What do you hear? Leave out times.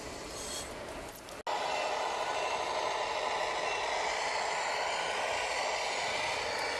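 Radio-controlled scale tractor truck running.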